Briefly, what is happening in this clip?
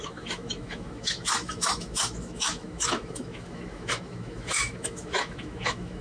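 Close-miked wet chewing of a handful of mansaf (rice and meat in jameed yogurt sauce).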